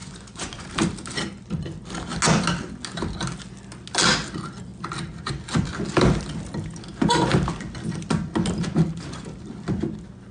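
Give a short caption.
Metal pry bar prying at old wooden beadboard paneling and its nails.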